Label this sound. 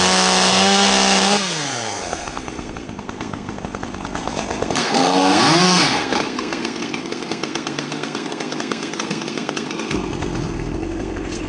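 chainsaw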